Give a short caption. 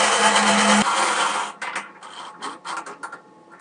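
Metal handling at a lathe's three-jaw chuck: a knock.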